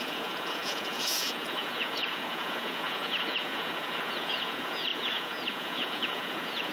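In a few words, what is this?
chicks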